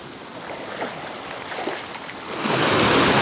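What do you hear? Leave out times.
Ocean surf washing onto a sandy beach.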